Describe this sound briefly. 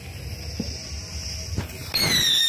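Two mini firecracker rockets go off from a tin can.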